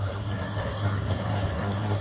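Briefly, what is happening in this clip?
A DC Streetcar light-rail car passing close by.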